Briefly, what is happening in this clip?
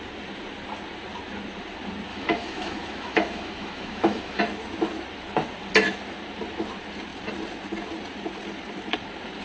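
Ginger, garlic and chilli paste frying in oil in a steel kadai, with a steady sizzle. A wooden spatula stirs and scrapes it, knocking against the pan at irregular moments.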